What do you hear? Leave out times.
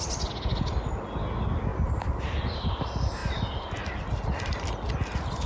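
Wild birds calling and singing faintly.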